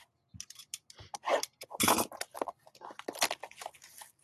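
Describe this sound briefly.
Plastic wrap on a sealed trading-card box crinkling and tearing as it is unwrapped, with irregular scrapes and light knocks of the box against the table.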